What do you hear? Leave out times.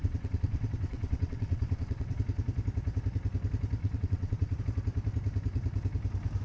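ATV engine idling with a steady, even throb, the machine standing still.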